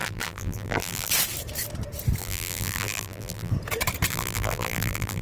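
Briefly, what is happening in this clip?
Irregular light clicks, taps and scrapes of small hard materials being handled close to the microphone, over a steady low rumble.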